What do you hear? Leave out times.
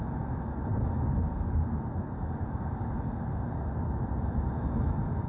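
Steady low rumble of a moving road or rail vehicle heard from inside the cabin while it travels through a tunnel.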